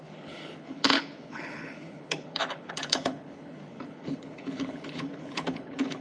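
A hand screwdriver turning out the small screws that hold the 3D printer's metal power supply to its frame: scattered light metal clicks and taps, with one sharper click about half a second in.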